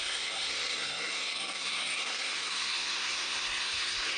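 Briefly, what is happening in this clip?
Angle grinder running steadily with a high whine, cutting through a rubber fender flare strip.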